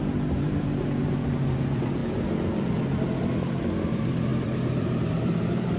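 Motorcycle engine running at a steady cruising speed, with a steady rush of wind noise on the microphone.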